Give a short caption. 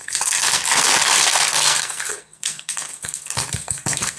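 A chip bag crinkling loudly as it is handled, tipped and shaken, with chips spilling out onto a paper towel, in several bouts with brief pauses.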